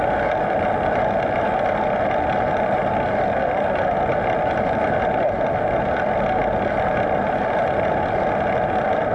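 Steady rush of wind over the camera's microphone while riding a bike at speed, with a single sharp click near the end.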